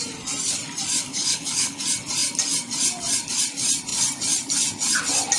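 Wire whisk beating béchamel, hot stock stirred into toasted flour and oil, against a stainless steel pot: a fast rhythmic scraping of about four to five strokes a second. The whisking works the flour into the liquid so it does not form lumps.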